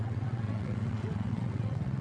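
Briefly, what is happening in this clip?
A motorcycle running at road speed, with a steady low engine drone and wind rushing over the microphone.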